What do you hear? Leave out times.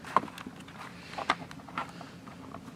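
Handling noises as a camera is repositioned.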